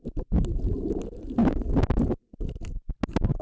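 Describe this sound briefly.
Churning surf and bubbles around a rock, heard by a camera dipping in and out of the water: a loud, muffled rumbling and sloshing with irregular knocks, briefly cutting out a few times.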